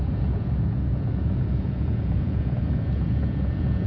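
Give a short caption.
Takeuchi TB2150 excavator's diesel engine running steadily under load while it digs and swings wet mud.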